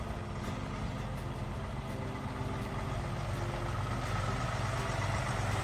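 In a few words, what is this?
truck engine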